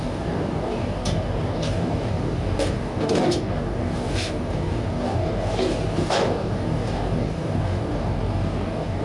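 Handling a plastic mixing cup and tools on a workbench: a handful of short knocks and taps, the two loudest about three and six seconds in, over a steady low hum.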